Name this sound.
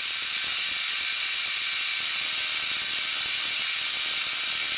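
milling machine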